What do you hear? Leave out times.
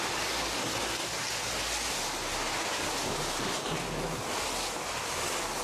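Large cardboard shipping carton dragged across a brick-paver patio.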